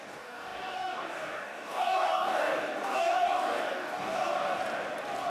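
Boxing arena crowd chanting and shouting, fading in and growing louder about one and a half seconds in.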